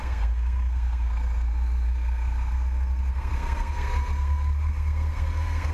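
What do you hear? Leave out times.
Go-kart running at race pace, heard from a camera mounted on the kart: a heavy low rumble and a whine that rises and falls over and over as the kart speeds up on straights and slows for corners.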